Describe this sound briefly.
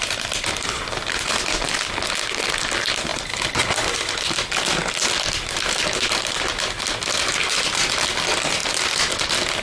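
Christmas wrapping paper being torn and crumpled by hand, a steady crackling rustle with many small clicks.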